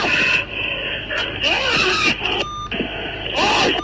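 Dash-camera audio of a man shouting commands at a police dog that is biting a suspect, with two short censor bleeps, one about two and a half seconds in and one at the end.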